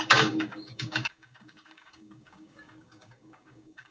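Typing on a computer keyboard: a quick run of loud keystrokes in the first second or so, then fainter, scattered key taps.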